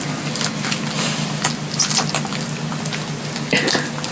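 Litter of 12-day-old chocolate Labrador puppies nursing, making faint wet smacking and sucking sounds: scattered short smacks, a few louder about one and a half seconds in and again about three and a half seconds in, over a low steady hum.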